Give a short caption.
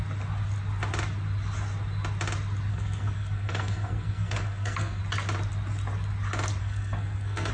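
Wooden spatula clicking and scraping against a metal wok while stirring broccoli florets in water: irregular light taps.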